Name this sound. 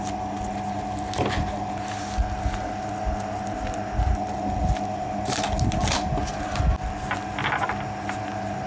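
journaling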